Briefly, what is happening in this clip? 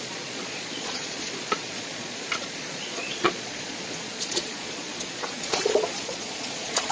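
Shallow stream running steadily, with scattered knocks, clicks and wet scrapes from hands turning over stones and debris in the wet streambed.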